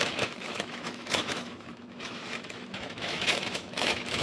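Parchment paper being pulled from its box and handled, crinkling and rustling in short irregular bursts, with one sharp knock at the very end.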